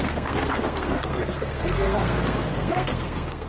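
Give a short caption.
Off-road Jeep engines running at low revs as the Jeeps crawl slowly over rocks and stumps, with people talking indistinctly alongside.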